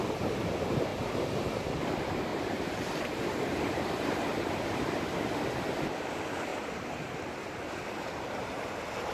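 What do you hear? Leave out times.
Sea surf washing and breaking against a rocky shore, a steady rush of waves.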